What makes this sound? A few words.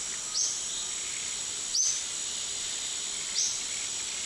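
insects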